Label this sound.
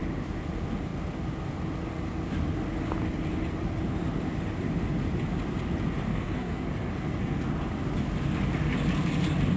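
diesel locomotive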